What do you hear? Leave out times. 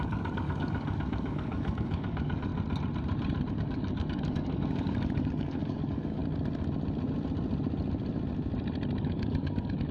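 Kubota ZT155 horizontal single-cylinder diesel engine of a two-wheel walking tractor running steadily with a fast, even knocking beat while the tractor pulls a loaded trailer through mud.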